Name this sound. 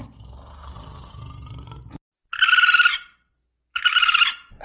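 lion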